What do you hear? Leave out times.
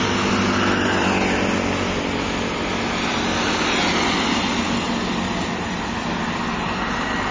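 Expressway traffic passing: steady tyre and engine noise.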